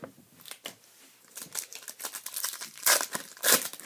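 Trading card pack wrapper being crinkled and torn open, with two louder crinkling bursts about three seconds in.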